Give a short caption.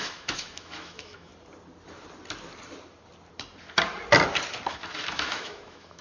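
Small plastic Lego pieces handled and fitted together: scattered light clicks and rattles.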